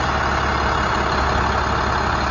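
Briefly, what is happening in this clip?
2006 International 4400's DT466 inline-six turbo diesel idling steadily, with no change in speed.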